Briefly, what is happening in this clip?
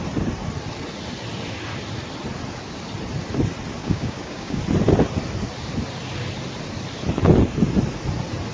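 Wind gusting on the microphone over a steady wash of sea noise, with irregular buffeting thumps.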